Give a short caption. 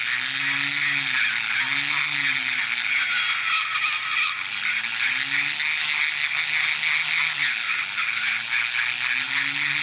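Handheld rotary tool with a small wire brush running against the aluminium cylinder head around the valve seats, cleaning and blending the combustion chambers. It runs in three long bursts.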